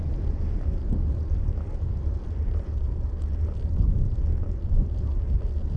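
Wind buffeting the microphone of a camera on a moving bicycle: a steady, uneven low rumble.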